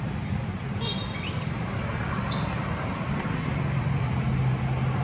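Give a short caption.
Low steady rumble of a motor vehicle running.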